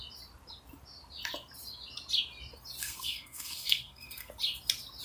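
Small birds chirping in the background, a string of short high calls repeated throughout, with a couple of faint clicks.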